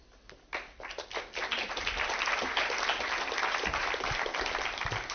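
Audience applauding. Scattered claps come in about half a second in, thicken into steady applause, then die away near the end.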